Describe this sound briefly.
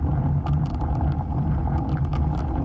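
Steady low rumble of wind on a bike-mounted camera's microphone and road-bike tyres rolling on asphalt, with scattered small clicks and rattles.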